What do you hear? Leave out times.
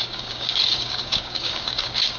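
Three-week-old Great Dane puppies playing on bedding.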